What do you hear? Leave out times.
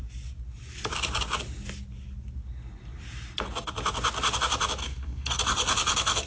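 Rapid scratching of a disc-shaped scratcher rubbing the coating off a scratch-off lottery ticket, in about four bursts of quick strokes with short pauses between them.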